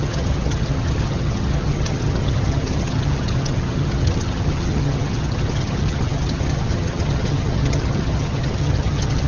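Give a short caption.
Steady rain falling: an even hiss flecked with scattered sharp drop ticks.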